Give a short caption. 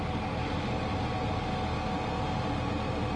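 xTool P2 CO2 laser cutter running a cutting job on plywood: a steady mechanical whir from the machine's fans and moving laser head. It is broken into several cuts.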